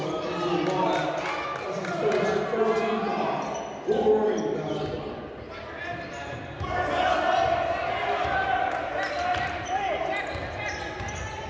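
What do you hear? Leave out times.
A basketball being dribbled and bounced on a hardwood gym floor during live play, with shouting and talking from players and spectators echoing around the large gym.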